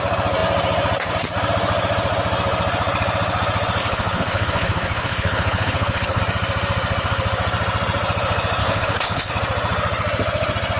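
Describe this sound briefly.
Yamaha NMAX single-cylinder scooter engine running steadily at idle with the CVT cover off, its aftermarket drive pulley and belt exposed. A few sharp clicks come through over the running.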